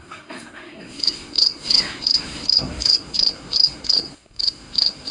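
Cricket chirping steadily, short high-pitched chirps at about three a second, starting a little under one and a half seconds in.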